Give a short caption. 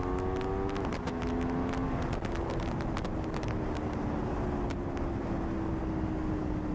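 Aprilia RSV4 RR's 999 cc V4 engine pulling hard.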